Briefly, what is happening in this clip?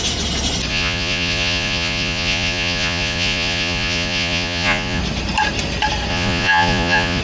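Spinach curry and noodles sizzling in a pan while being stirred.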